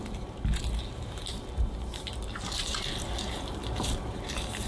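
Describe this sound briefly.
Plastic cling wrap crinkling and rustling as cookie dough is wrapped in it and rolled flat under a rolling pin, with scattered light clicks and taps.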